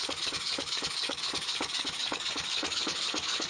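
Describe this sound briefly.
6 hp Briggs & Stratton single-cylinder OHV engine, fitted with a big flywheel, a muffler and an atmospheric (suction-opened) intake valve, running steadily with a rapid, even firing beat.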